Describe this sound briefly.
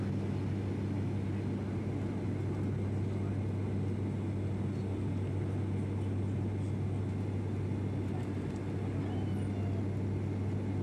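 Cabin noise of an ATR 72 turboprop airliner in flight: the engines and propellers make a loud, steady drone with a strong low hum and its overtone, and it holds constant throughout.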